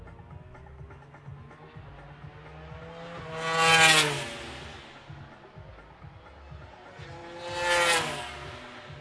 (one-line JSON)
{"title": "Towcester, UK - british motorcycle grand prix 2022 ... motogarnd prix ...", "date": "2022-08-06 09:55:00", "description": "british motorcycle grand prix 2022 ... moto grand prix free practice three ... zoom h4n pro integral mics ... on mini tripod ... plus disco ...", "latitude": "52.08", "longitude": "-1.02", "altitude": "158", "timezone": "Europe/London"}